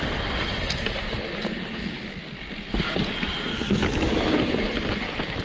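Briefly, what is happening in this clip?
Mountain bike riding fast down a dirt trail: tyres rolling over the dirt, wind buffeting the microphone, and the bike rattling over bumps.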